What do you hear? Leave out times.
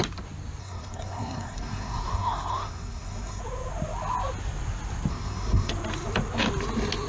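Hens clucking and making drawn-out, wavering calls.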